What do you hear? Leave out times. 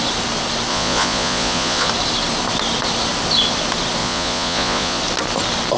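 Outdoor camcorder recording with a steady background hiss and a faint low hum, broken by several sharp handling clicks and a few short, high chirps.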